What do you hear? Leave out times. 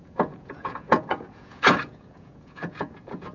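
Steel ratchet jack stand being adjusted and set in place.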